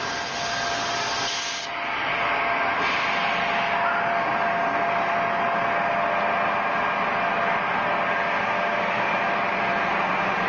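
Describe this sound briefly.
NTC ZV5000 vertical machining center running a cutting cycle, its spindle working over the part with coolant spraying.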